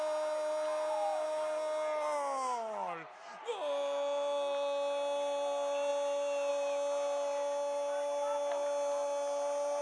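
A male football commentator's long drawn-out goal cry, one vowel held loud on a single note. About two seconds in the pitch sags and drops away as he runs out of breath, then he takes the cry up again on a slightly lower note and holds it.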